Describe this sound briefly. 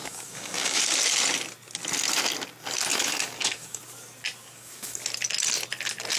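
Rustling, crinkling handling noise in several short bursts, with quiet gaps between them, as a handheld camera is moved about close to the toys.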